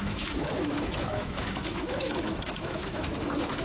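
Domestic pigeons cooing softly, with scattered light clicks and taps through it.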